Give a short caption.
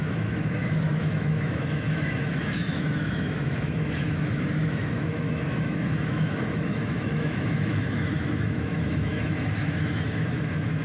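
Double-stack intermodal freight cars rolling slowly past at a level crossing, a steady rumble of steel wheels on the rails.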